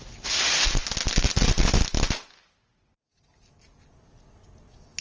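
A small firecracker going off: a dense hissing crackle of rapid pops and snaps for about two seconds, which stops suddenly.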